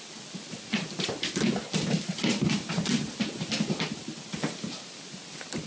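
Bengal cat's paws pattering and scrabbling on a ceramic tile floor as she spins and pounces: a quick run of taps and thumps for about three and a half seconds starting about a second in, then one more sharp tap near the end.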